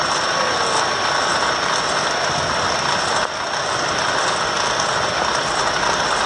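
Steady rumbling background noise, with two sharp knocks about three seconds apart.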